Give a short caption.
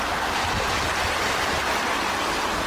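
Small waves washing in over a shallow sandy beach, a steady rushing of water.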